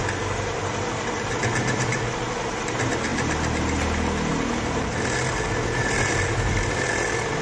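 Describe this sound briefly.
Metal lathe running, its chuck spinning a metal workpiece while a cutting tool turns it, a steady mechanical whir with a faint whine.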